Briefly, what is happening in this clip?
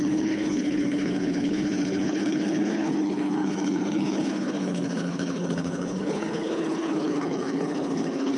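ESS Dual engine sound module on an Axial Wraith RC rock crawler, playing a simulated engine through its speaker that revs up and falls back with the throttle as the truck crawls.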